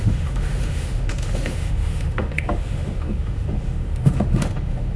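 Scattered light clicks and knocks of parts and tools being handled, over a steady low hum.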